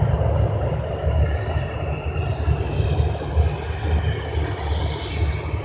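Turbofan engines of a KLM Boeing 737 running as the jet rolls along the runway: a steady high engine whine over a low, uneven rumble.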